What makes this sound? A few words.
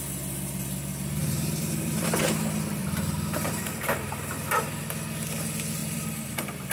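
motor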